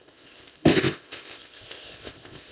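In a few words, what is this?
wrapping paper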